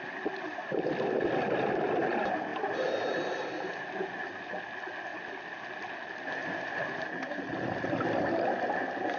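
Scuba diver breathing through a regulator underwater: exhaled bubbles rumble out for about two seconds, then a short hiss of inhalation, and the cycle comes round again near the end. A constant high tone runs underneath.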